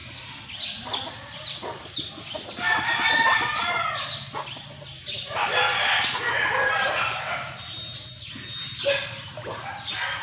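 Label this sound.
rooster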